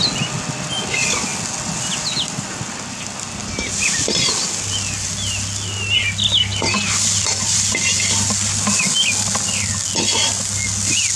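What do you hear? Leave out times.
Steel slotted spatula scraping and clinking against a steel kadhai as cooked bamboo shoots are scooped onto a plate.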